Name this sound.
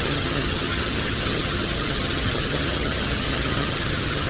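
river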